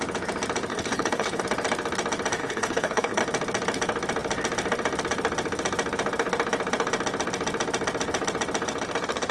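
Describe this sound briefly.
Märklin vertical toy steam engine running smoothly on live steam, puffing in a rapid, even beat that holds steady throughout.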